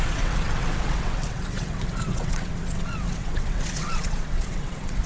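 Wind buffeting the microphone on a small open boat at sea, a heavy low rumble over the hiss of water lapping. In the second half come scattered sharp clicks and a few short high chirps.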